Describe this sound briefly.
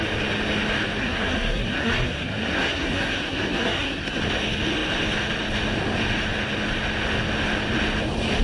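Yamaha jet ski engine running hard at speed, a steady high drone mixed with rushing water and spray.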